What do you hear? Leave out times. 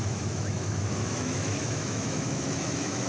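A field of southern sport modified dirt-track race cars racing at speed, their V8 engines running hard together.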